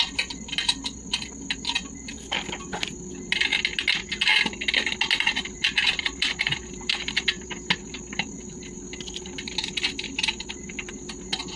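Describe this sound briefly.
Scattered small metallic clicks and taps as bolts are turned by hand into a metal stand frame and fitted parts knock together. Several bursts of plastic bag crinkling come in between.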